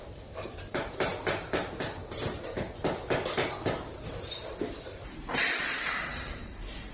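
Irregular sharp knocks and clatter of metal being handled or struck, a few a second, with a short burst of noise about five seconds in.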